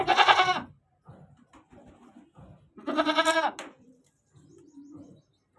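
Goat bleating twice, two loud wavering calls each just under a second long, about three seconds apart.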